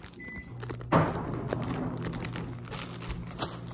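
Plastic snack-chip bag crinkling and rustling as it is handled, loudest in a sharp rustle about a second in. A steady low hum comes in just before that and carries on.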